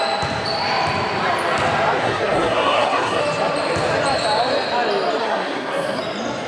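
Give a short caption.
Basketball being dribbled and bounced on an indoor court during play, with players' footsteps and indistinct voices calling out in the hall.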